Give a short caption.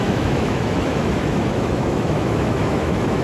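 Surf breaking and washing up a beach at high tide, a steady rush of waves with wind noise on the microphone.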